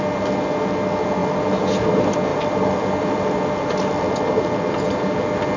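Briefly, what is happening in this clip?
Inside a TGV high-speed train carriage as it gathers speed: a steady running hum with several held tones, dotted with scattered sharp clicks and ticks.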